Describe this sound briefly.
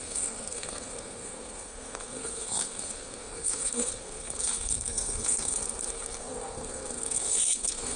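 Honey bees buzzing steadily around the combs of an opened hollow-log hive. A few sharp knocks and crackles come through the hum.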